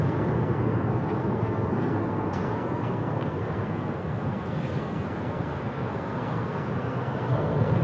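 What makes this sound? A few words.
jet engine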